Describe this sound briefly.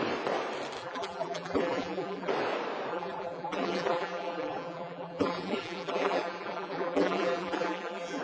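Fireworks display.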